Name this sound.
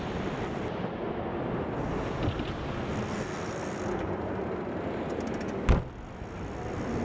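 BMX landing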